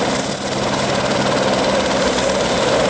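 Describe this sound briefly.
Eurocopter AS355 Twin Squirrel twin-turbine helicopter hovering and setting down.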